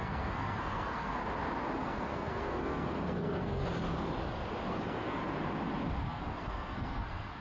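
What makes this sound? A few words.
traffic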